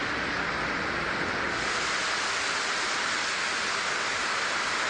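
Heavy rain pouring onto a road, a steady dense hiss that turns brighter about two seconds in.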